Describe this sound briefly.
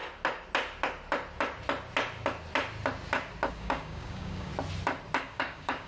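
Mallet knocking on a cylinder liner in an Isuzu Panther diesel engine block, tapping the liner down into its bore.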